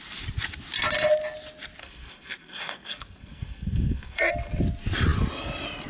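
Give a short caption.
Hand tools clinking and scraping on the steel track-tensioner fitting of a John Deere 450J dozer as it is loosened to let the track tension off. Scattered light clicks throughout.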